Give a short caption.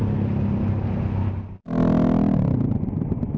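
Honda Scoopy 110 scooter's single-cylinder engine running while riding, its pitch rising and falling with the throttle several times.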